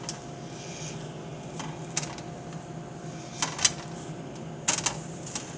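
A handful of light, scattered taps as pieces of pre-portioned cookie dough are set down on a metal baking sheet, over a steady low hum.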